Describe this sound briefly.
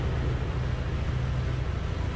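Harley-Davidson Street Rod 750's V-twin engine idling steadily with the bike standing still.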